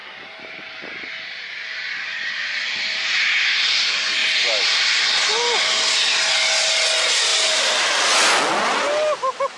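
Military fighter jet on final approach to the runway, its engine noise growing steadily louder as it comes in low, with a steady whine tone running through it, reaching its loudest as it nears overhead towards the end.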